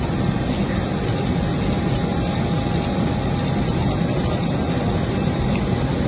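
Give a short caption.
Steady low roar of a jet aircraft's turbine running on the apron, with a thin high whine held over it.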